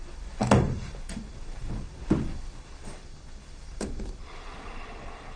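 A few light knocks and scrapes, about four spread over several seconds, from chairs and furniture being handled as people sit down.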